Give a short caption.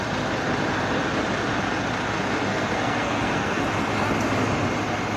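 Heavy diesel engine running steadily at idle, a constant low hum under general machinery noise.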